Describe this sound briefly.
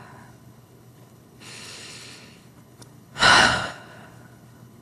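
A woman's slow, deep breathing, paced as a guided relaxation breathing exercise.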